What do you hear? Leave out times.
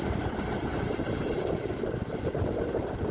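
CN Budd Rail Diesel Car converted to a track geometry car passing.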